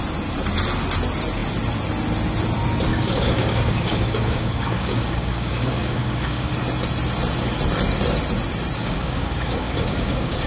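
Heavy box truck's diesel engine running low and steady as the truck crawls round a steep hairpin, with a few brief sharp clicks and knocks.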